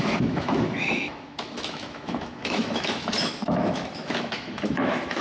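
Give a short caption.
Rummaging through a tool bag: hand tools knocking and clattering together in a run of irregular clicks and clunks.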